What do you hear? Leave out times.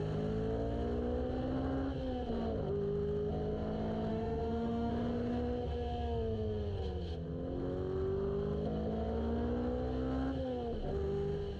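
Car engine heard onboard at track pace.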